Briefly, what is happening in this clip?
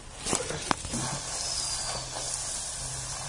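Puri deep-frying in hot oil in a metal karahi, sizzling steadily.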